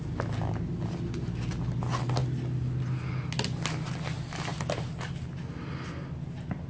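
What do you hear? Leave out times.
Washi tape being peeled off the roll and torn, with small taps and paper handling against a steady low hum.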